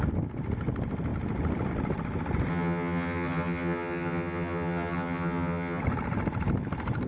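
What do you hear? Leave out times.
Construction machinery's engine running steadily, without a break.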